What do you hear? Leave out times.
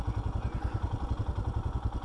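Royal Enfield Himalayan's single-cylinder engine running at a steady low speed on a rough dirt trail, an even rapid pulse.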